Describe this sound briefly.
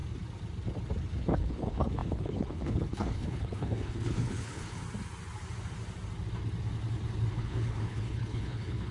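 Heavy diesel earthmoving machinery running.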